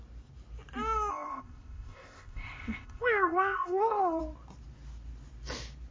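Baby cooing: a short arching coo about a second in, then a longer coo that rises briefly and falls away, and a brief breathy sound near the end.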